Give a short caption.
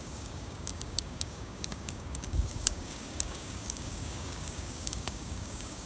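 Wood campfire crackling.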